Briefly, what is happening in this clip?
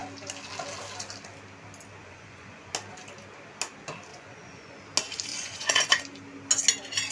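Steel ladle clinking and scraping against a steel pot and steel plates as chickpea curry (ghugni) is served, in scattered light knocks.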